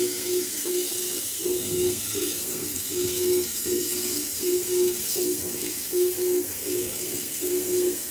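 Kitchen faucet running a steady stream of cold water onto a plastic blower-motor filter held in the sink, rinsing the dust out of it. Underneath, a low hum pulses on and off about twice a second.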